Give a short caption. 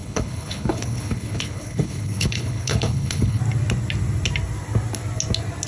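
Cooking oil heating in an iron kadhai, giving scattered small pops and crackles at irregular intervals over a low steady hum.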